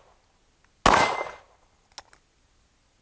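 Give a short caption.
Handgun shots outdoors.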